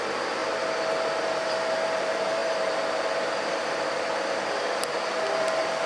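Steady whirring noise of a running machine, like a blower or fan, with a held hum tone through it.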